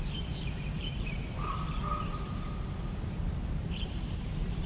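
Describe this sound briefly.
Night park ambience: a steady low rumble under a continuous high-pitched insect drone, with a handful of short chirps and calls scattered through it.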